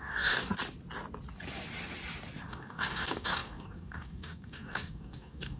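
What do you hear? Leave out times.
Close-up chewing and biting of spicy garlic butter shrimp, with irregular crunches and mouth clicks.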